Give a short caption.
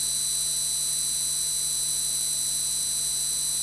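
Steady electrical hum with a constant high-pitched whine, the background noise of the audio system.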